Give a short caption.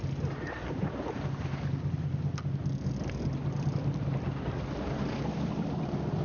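Boat engine running with a steady low hum, under wind buffeting the microphone and the wash of the sea along the hull.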